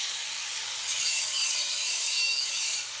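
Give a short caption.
Handheld angle grinder grinding steel.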